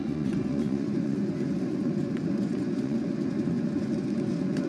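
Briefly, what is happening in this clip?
Steady, loud rumble of a Boeing 737 airliner's jet engines and rushing air, heard from inside the passenger cabin as the plane descends toward landing.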